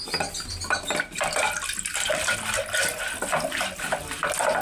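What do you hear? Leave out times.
Wooden churning stick (mathani) twirled back and forth between the palms in an aluminium pot of curd: rapid, continuous clattering against the pot and sloshing of the liquid, as the curd is churned into lassi.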